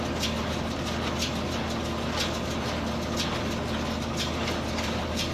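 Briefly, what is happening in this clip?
Tractor engine running steadily while pulling a small square hay baler.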